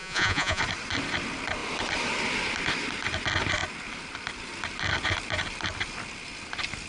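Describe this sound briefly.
Bicycle ride recorded by an action camera sealed in a waterproof housing, so the sound is muffled. Frequent irregular knocks and rattles come from the ride over the road, over a steady hiss of street and traffic noise.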